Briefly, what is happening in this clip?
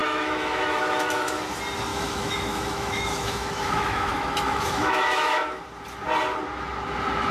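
Locomotive air horn heard from inside the cab, sounding a series of long, loud chord blasts separated by brief breaks, over the steady running noise of the moving locomotive.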